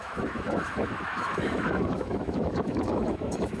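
Wind blowing across the microphone: an uneven rushing and buffeting that gets louder about half a second in.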